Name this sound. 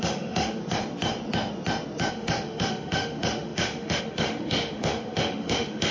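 hammer on anvil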